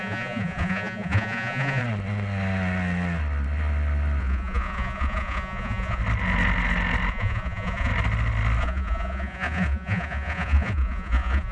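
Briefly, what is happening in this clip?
Two-stroke motocross bike engine heard close up from the bike itself, revving up and dropping back again and again as it is ridden around a dirt track.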